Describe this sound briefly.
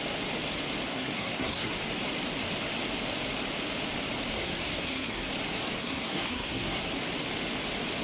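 Garden fountain's water falling and splashing in a steady, unbroken rush.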